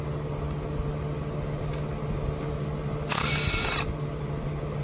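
Cordless driver with a 7mm socket run in a short burst about three seconds in, backing out one of the ABS controller's hold-down screws, its whine dropping in pitch as the trigger is let go. A steady low hum lies underneath.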